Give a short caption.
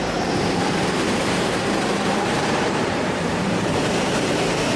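Several go-kart engines running as the karts lap an indoor track, the engine note wavering up and down, with the sound filling the enclosed hall.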